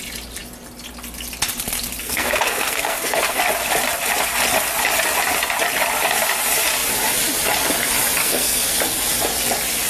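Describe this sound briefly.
Mussels and littleneck clams clattering into a hot steel sauté pan of olive oil, with scattered shell clicks.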